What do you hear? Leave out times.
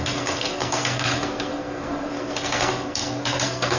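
Typing on a computer keyboard.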